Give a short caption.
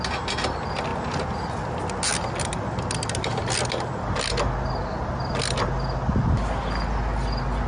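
Hand socket ratchet clicking irregularly as a 12 mm socket tightens down the motorcycle's footpeg-mount bolts.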